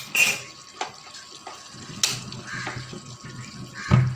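Cooking pan and utensils being handled on the stove: a few sharp clicks and knocks, the loudest a heavy knock with a low thud near the end. Under them is a steady faint hiss.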